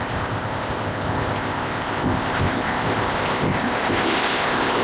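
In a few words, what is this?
surf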